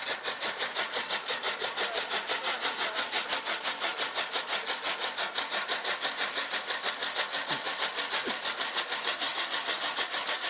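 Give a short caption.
Bicycle-driven chaff cutter (fodder chopper) with a large flywheel running steadily.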